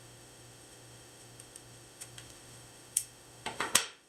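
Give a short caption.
Steel scissors cutting an HDMI cable end.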